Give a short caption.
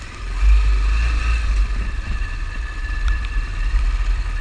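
Honda NX400 Falcon's single-cylinder engine running as the motorcycle is ridden.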